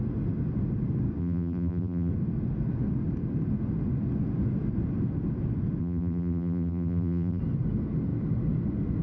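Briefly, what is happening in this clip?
Steady low cabin noise inside a Boeing 737-800 on approach with flaps extended: its CFM56 jet engines and the airflow over the fuselage make an even, unbroken low roar.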